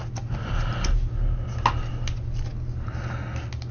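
Trading cards and pack wrappers being handled: light rustling and scattered small clicks and scrapes, over a steady low hum.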